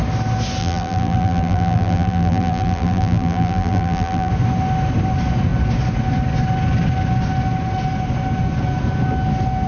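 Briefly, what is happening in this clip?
Diesel-hauled passenger train of stainless-steel coaches rolling past at close range: a constant low rumble of wheels on the rails, with one steady high-pitched tone held throughout.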